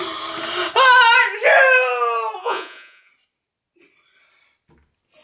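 A woman's drawn-out moaning whine of disgust after tasting awful food, about three seconds long: a strained start, then a louder wavering cry that falls away.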